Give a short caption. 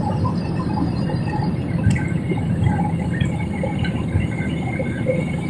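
Steady airliner cabin noise from a window seat beside the wing: jet engine running and air rushing past the fuselage during the climb after takeoff, a low, even rumble.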